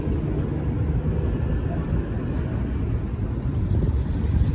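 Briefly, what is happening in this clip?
Road traffic on a busy highway: a steady low rumble of passing cars and trucks.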